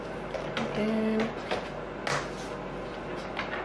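Plastic clicks, knocks and rustling as the flexible hose and fittings of a new Bissell PowerForce Helix upright vacuum are handled and fitted together, with one sharp click a little past two seconds in the loudest. A short low hum-like tone sounds about a second in.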